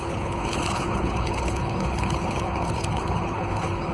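Cabin sound of a Scania K320UA articulated city bus under way: a steady low drone from its five-cylinder DC09 diesel and driveline with a constant hum, and many light rattles and creaks from the body fittings.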